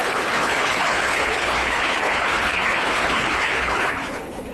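Congregation applauding, a dense steady clapping that fades away near the end.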